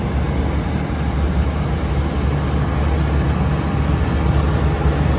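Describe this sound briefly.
Low, steady rumble of a twin-engine jet airliner's engines as it rolls along the runway, slowly growing louder.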